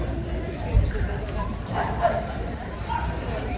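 A dog barking and yipping a few short times over the steady chatter of a crowd, with a dull thump about a second in.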